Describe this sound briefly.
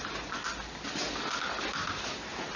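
Gloved hands handling a plastic trigger-spray bottle: scattered faint clicks and rustles.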